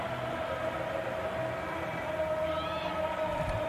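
Steady stadium background ambience: a constant hum over a low noise bed, with no distinct event apart from a faint short sound about three seconds in.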